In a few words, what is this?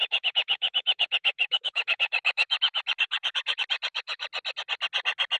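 bird chicks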